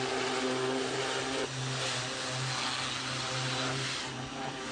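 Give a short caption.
Ryobi 1600 PSI electric pressure washer running, its motor and pump humming steadily under the hiss of water spray striking a car's body, the spray swelling and fading as the wand moves.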